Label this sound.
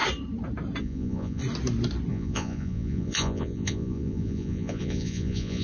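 click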